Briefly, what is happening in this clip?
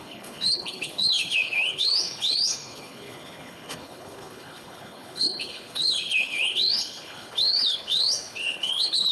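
Oriental magpie-robin singing: four bouts of clear whistled phrases made of rising and falling notes.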